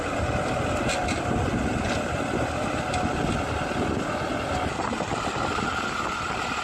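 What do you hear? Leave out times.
New Holland 9010 tractor's diesel engine running steadily under load while pulling a five-tyne cultivator through field stubble, a continuous low engine hum with noise from the work above it.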